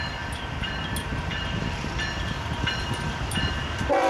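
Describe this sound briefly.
Approaching BNSF diesel freight locomotives: a rumble that slowly grows louder.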